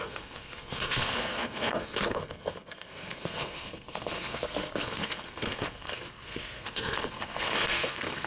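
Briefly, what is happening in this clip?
Packing tape and plastic wrap on a cardboard box being slit with a knife and torn off, and the cardboard flaps pulled open, in irregular bursts of tearing, crinkling and sharp clicks.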